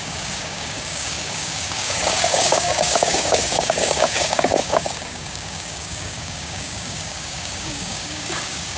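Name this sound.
pouring water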